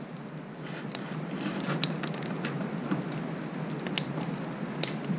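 A wood fire crackling in a wood stove's firebox: irregular sharp pops and snaps, a few louder than the rest, over a steady low background.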